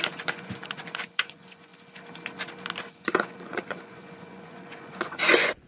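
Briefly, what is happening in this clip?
Light clicks and clinks of small hard objects being handled.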